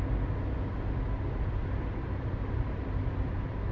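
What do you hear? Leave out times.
Steady road and engine noise of a car driving on a highway, a continuous low rumble with a faint steady hum over it.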